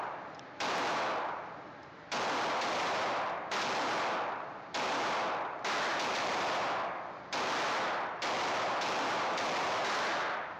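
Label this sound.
pistol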